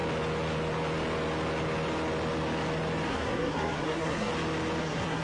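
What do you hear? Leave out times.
Cessna Skyhawk's piston engine and propeller running steadily at takeoff power during the takeoff roll, heard from inside the cabin.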